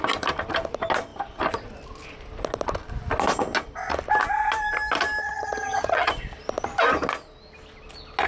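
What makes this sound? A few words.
rooster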